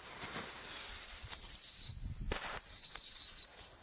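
Fireworks going off: a steady fizzing hiss, two high wavering whistles, and several sharp bangs, the strongest about two and a half and four seconds in.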